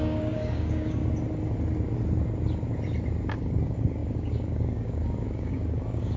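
Steady low rumble of outdoor ambience, with a few faint, short, high insect-like chirps around the middle.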